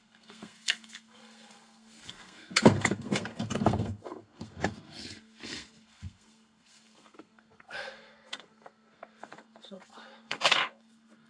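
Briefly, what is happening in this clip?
Hand tools clattering and knocking on a boat's fibreglass bilge as they are handled and set down.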